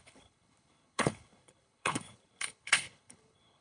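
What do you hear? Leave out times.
Machete chopping at a wooden stick: about seven sharp, uneven strikes.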